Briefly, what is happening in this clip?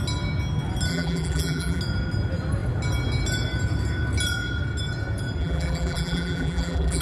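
Steady street din of traffic and people, with brief sharp clinks now and then.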